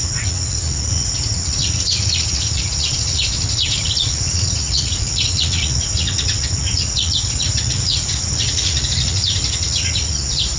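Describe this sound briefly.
Rural outdoor ambience: a steady high-pitched insect drone.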